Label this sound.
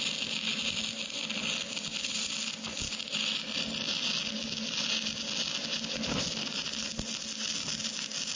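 welding arc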